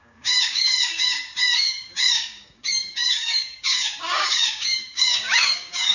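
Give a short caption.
Goffin's cockatoo squawking and screeching in rapid, harsh, repeated calls.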